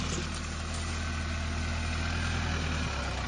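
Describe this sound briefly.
Modified Mahindra Thar 4x4's engine running at low revs as it crawls down a rough trail.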